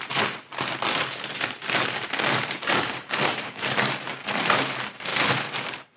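Plastic mailer bag being opened and handled: a run of crinkling rustles about every half second, with a brief pause near the end.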